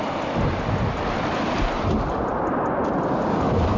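Rushing whitewater splashing around a kayak running a rapid, loudest near the end as a wave breaks over the bow-mounted GoPro.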